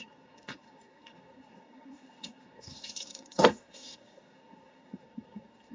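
Handling of a cardboard trading-card box on a tabletop: scattered small clicks and rustles, with one sharp knock about three seconds in.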